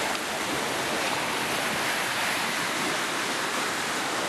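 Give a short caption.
A husky-type dog barking.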